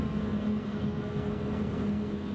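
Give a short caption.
A Claas Jaguar 950 forage harvester and a Fendt tractor pulling a forage wagon, their engines running steadily under load while harvesting maize.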